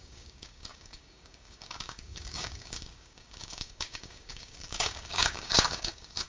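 A foil-wrapped 2017 Panini Illusions football card pack being torn open by hand, its wrapper crinkling in a run of short rips that start about two seconds in and are loudest near the end.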